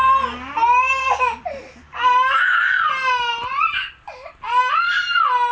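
A baby crying in four long wails of about a second each, the pitch rising and falling, with short pauses between them.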